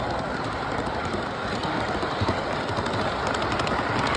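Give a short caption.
Large-scale model freight cars rolling along the track, heard from aboard the train: a steady rolling rumble of wheels on rail with scattered clicks from the rail joints.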